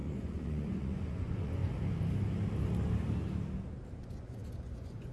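Road traffic: a passing vehicle's rumble and tyre noise swell to a peak about two and a half seconds in, then fade back to a steady traffic hum.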